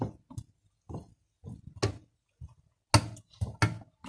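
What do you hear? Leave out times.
A utensil knocking and scraping against a stainless-steel saucepan as mashed potato is worked in it.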